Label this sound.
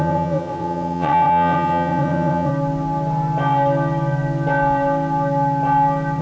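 church bell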